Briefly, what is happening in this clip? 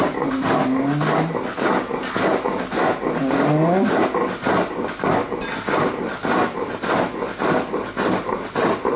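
Chef's knife slicing spring onions finely on a wooden chopping board.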